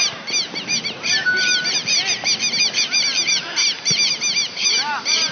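A flock of birds calling: many short, high-pitched calls repeated rapidly and overlapping one another throughout.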